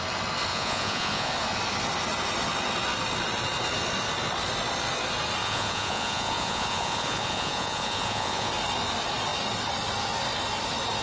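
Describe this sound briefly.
HO-scale model train running steadily along the track: a continuous rumble and hum of wheels and motors, with faint steady whining tones over it.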